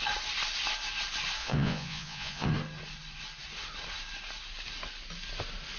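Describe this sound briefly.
Chopped peppers, onions and lobster meat sizzling in a hot non-stick frying pan, with a few sharp knocks as the pan is tossed and stirred.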